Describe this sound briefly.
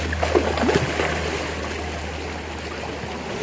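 Prototype suction dredge at work: water and gravel gush from its plastic pipe into a bucket sieve.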